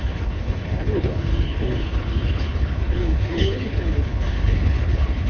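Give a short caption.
Busy street traffic with vehicle horns honking repeatedly.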